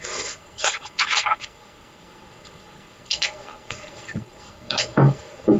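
A handful of short, faint clicks and taps, one near the end with a duller knock, separated by dead silence, heard through a video call's gated audio.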